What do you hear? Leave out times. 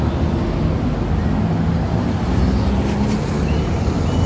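City street traffic.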